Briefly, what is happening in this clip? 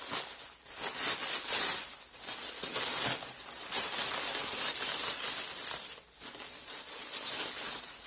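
Black plastic bag crinkling and rustling as it is unwrapped by hand, with the metal hitch pins and cotter pins inside clinking against each other.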